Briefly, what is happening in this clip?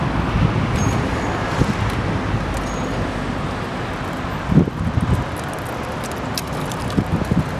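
Steady city road traffic, cars and buses passing on a busy street, with wind buffeting the microphone in irregular low thumps.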